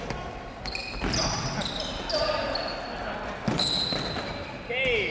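A futsal ball being kicked and bouncing on a wooden sports-hall floor, three sharp thuds echoing in the hall, with indoor shoes squeaking on the boards. A player gives a short shout near the end.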